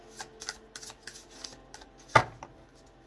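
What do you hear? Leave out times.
A deck of tarot cards being shuffled by hand: a run of soft card flicks and slaps.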